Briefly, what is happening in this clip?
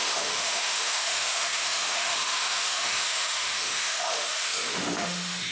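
Tomato and green-chilli purée sizzling as it is poured into hot oil and fried onions in a kadhai.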